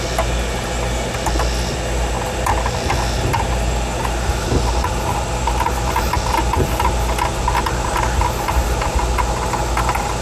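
Small self-tapping screw being driven by hand with a screwdriver through a bass-knob bracket into a plastic dash bezel: a run of small, irregular clicks and ticks, starting a couple of seconds in and coming closer together later.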